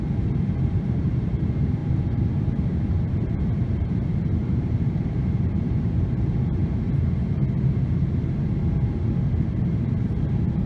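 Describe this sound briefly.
Cabin noise of a Boeing 777-300ER climbing a few minutes after take-off: a steady, deep rush from its GE90 engines and the airflow past the fuselage, with a faint steady whine that fades in and out.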